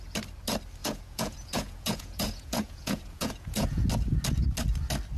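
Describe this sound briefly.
Steel tamping rod being driven repeatedly into coarse aggregate in a metal cylindrical measure.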